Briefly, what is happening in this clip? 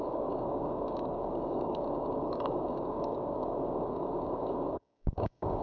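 Underwater sound picked up by an action camera in its waterproof housing.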